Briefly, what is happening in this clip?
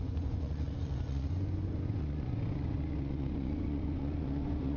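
ATV engine running under way on a gravel trail.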